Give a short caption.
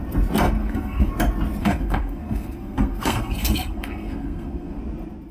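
Hand work on a bolted-in wooden 2x4: irregular metal clinks and knocks of tools and bolts, with wood rubbing and scraping, as the piece is unbolted and lowered out.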